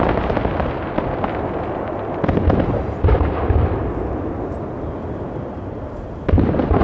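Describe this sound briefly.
Aerial fireworks display: shells bursting in quick succession over continuous crackling.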